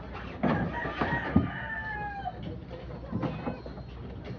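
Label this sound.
cable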